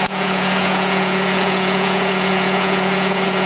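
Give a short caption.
Kenwood stand mixer running steadily at a raised speed, its whisk beating egg whites in the steel bowl.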